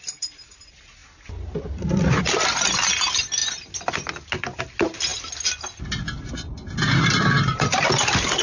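Liquid-filled glass bottles smashing on concrete stairs, with glass shards clinking and scattering. Two loud crashing stretches, one about one and a half seconds in and one about five and a half seconds in, with a run of sharp clinks between them.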